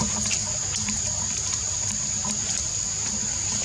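Steady high-pitched drone of forest insects, with scattered light clicks and patters over a low rumble.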